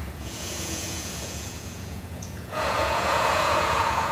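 A woman breathing in a resting stretch: a faint breath, then a louder, longer breath out starting a little under three seconds in.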